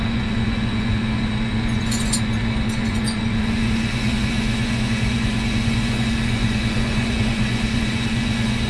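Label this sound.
torch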